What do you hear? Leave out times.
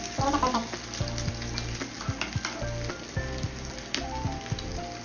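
Diced potatoes and onions frying in hot oil in a pan, with a steady sizzle. A spatula scrapes and knocks against the pan now and then as the egg-and-potato patties are turned.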